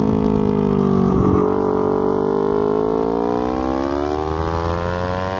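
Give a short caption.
Sport motorcycle engine running hard around a race track.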